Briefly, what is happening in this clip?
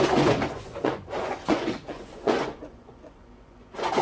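Rummaging for a small screwdriver: hard objects clattering and scraping, as in a drawer being searched, in irregular bursts with pauses.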